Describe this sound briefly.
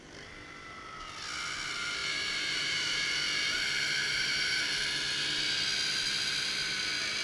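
REMS electric pipe bender's geared motor running under load as it bends an aluminium tube round its former.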